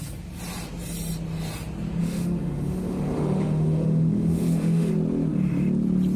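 Two rubber balloons being blown up by mouth: breathy puffs and a low buzzing drone that grows louder as they inflate.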